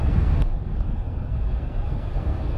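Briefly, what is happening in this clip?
Motorcycle riding at road speed: engine running steadily under heavy wind rumble on the microphone.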